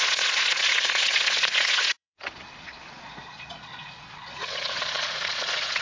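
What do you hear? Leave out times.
Short ribs sizzling loudly in a hot cast iron pan over a campfire, a steady dense frying hiss.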